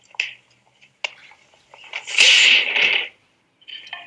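Martial-arts fight sounds: two sharp snapping hits, then a loud breathy yell lasting about a second, and a faint short scuffle near the end.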